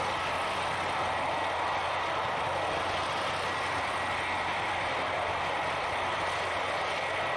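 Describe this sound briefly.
Airbus ACH145 (BK117 D-3) helicopter hovering low, its twin turboshafts, five-bladed main rotor and fenestron tail rotor making a steady, loud din.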